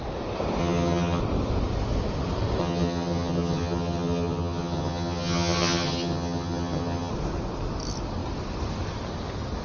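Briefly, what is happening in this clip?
Surf breaking and washing over shore rocks, with wind rumbling on the microphone.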